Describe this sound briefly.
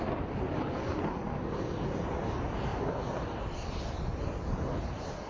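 Jet engines of a Chengdu J-20 stealth fighter flying low with its landing gear down: a steady, loud roar with a deep rumble.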